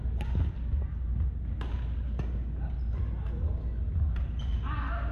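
Badminton rackets hitting a shuttlecock during a rally, sharp pops spaced about half a second to a second apart, over a steady low rumble. Near the end the hits stop and people's voices take over.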